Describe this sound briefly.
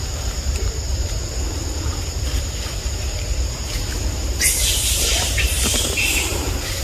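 Forest ambience: a steady high insect drone over a low rumble of wind.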